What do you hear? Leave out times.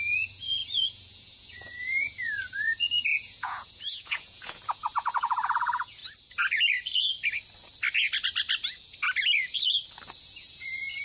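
A songbird singing a long, varied series of whistled phrases.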